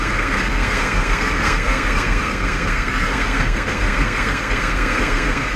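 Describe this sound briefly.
Steady wind rush over a helmet-mounted camera, with a Honda CBF500 motorcycle's 500 cc parallel-twin engine running beneath it as the bike cruises at a steady speed.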